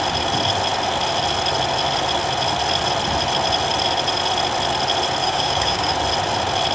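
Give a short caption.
Seagate BarraCuda ST2000LM015 5400 rpm 2.5-inch hard drive spinning with a steady whir and a high whine.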